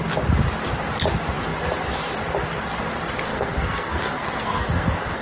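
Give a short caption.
Close-up chewing and wet mouth smacks of someone eating mutton biryani.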